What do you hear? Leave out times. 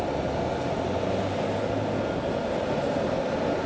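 Alstom Citadis 402 tram approaching and passing close by.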